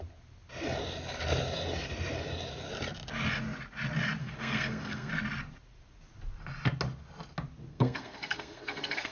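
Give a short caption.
Steel scraping on diamond sharpening plates as a chisel in a honing guide is honed: fast runs of short rasping strokes with brief pauses between them.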